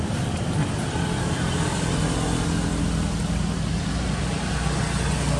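A steady low drone of a running engine, as from a motor vehicle idling nearby.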